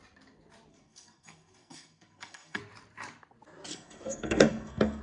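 A steel sliding tower bolt on a wooden door being worked, with loud metal clacks and rattling knocks about three and a half seconds in. Faint clicks and handling taps come before it.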